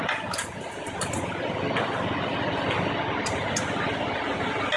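Caterpillar 3412 V12 diesel generator engine running steadily, with a few sharp clicks over it, the loudest about a quarter second in and near the end.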